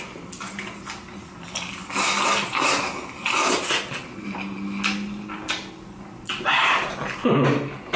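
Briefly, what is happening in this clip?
Eating sounds: bites and chewing of crispy battered chicken, with wooden chopsticks clicking against a ceramic bowl, in short scattered bursts.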